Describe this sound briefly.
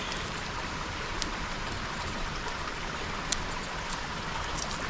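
Woodland stream running steadily, with a few sharp clicks.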